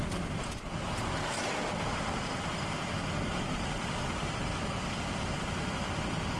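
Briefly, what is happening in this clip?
Steady road and engine noise of a moving car heard from inside the cabin.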